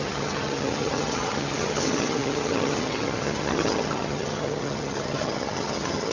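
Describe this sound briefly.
Liebherr R 946 crawler excavator working: its engine and hydraulics run steadily with tones that shift up and down in pitch.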